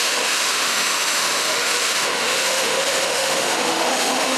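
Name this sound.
siren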